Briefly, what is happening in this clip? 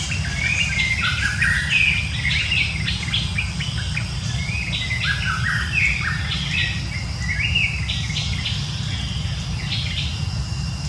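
Birds chirping in many short, quick calls, over a faint steady insect whine and a steady low rumble.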